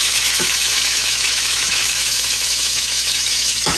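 Chicken pieces frying in hot oil in a stainless steel skillet: a steady sizzle, with a faint tap about half a second in and a sharp knock near the end.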